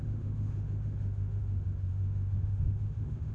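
A 1955 Chevrolet Bel Air wagon's engine idling steadily at a low, even pitch.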